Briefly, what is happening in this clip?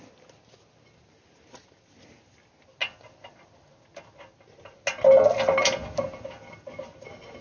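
Hyundai i20 rear brake caliper bracket and pads clinking and scraping against the brake disc as they are fitted by hand. A few faint clicks come first.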